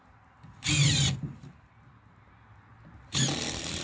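Cordless drill driving screws into 2x4 lumber. A short burst comes about a second in, with the motor whine climbing in pitch, and a longer run starts near the end.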